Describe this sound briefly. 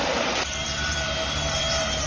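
Electric drag-race vehicle running on the strip.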